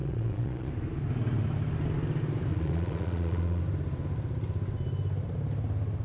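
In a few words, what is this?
motorbike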